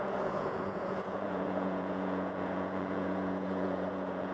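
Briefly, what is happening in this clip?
Yamaha FZ6 Fazer's 600 cc inline-four engine running under way, heard with wind and road noise on a helmet-mounted camera.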